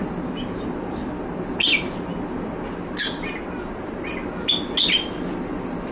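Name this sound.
lovebird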